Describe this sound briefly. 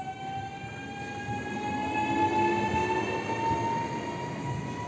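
Newag Impuls 36WEh electric multiple unit pulling away.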